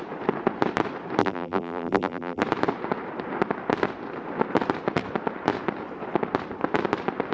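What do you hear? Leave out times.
Aerial fireworks shells launching and bursting in quick, overlapping succession.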